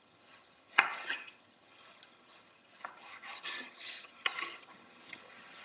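Kitchen knife cutting a peeled orange into small cubes on a wooden cutting board. Starting about half a second in, the blade knocks on the board in an irregular series, the sharpest knock about a second in, with softer cuts between.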